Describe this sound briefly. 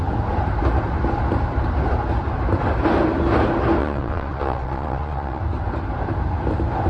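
JR East E233 series electric commuter train running at speed: a steady, loud rumble of wheels on rail with the train's running hum, heard from inside the leading car.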